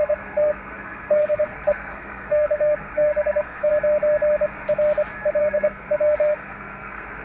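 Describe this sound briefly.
Morse code sent as a single steady beep, keyed in dots and dashes, over a shortwave receiver's band hiss. It calls QST DE KB9RLW, a general call to all amateur stations from that callsign.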